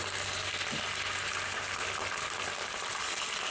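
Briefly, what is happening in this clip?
Salmon fillets frying skin side down in hot oil in a non-stick pan.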